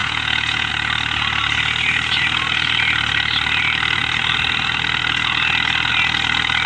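A 2007 Al-Ghazi tractor's diesel engine runs steadily under load as it pulls a rear blade through sand. It grows slightly louder towards the end.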